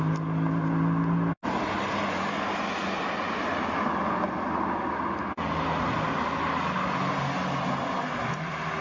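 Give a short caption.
Modified cars pulling away one after another, each engine note rising as it accelerates and revs through the gears, with tyre and road noise as they pass.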